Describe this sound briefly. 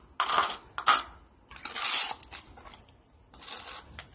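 A bowl scraping across concrete to scoop up spilled chicken grit and feed, the grains rattling, in a series of short, irregular scrapes.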